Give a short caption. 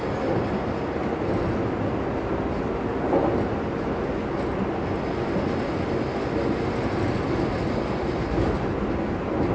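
Train running steadily along the line, heard from on board: continuous running noise with a few louder knocks from the wheels over rail joints.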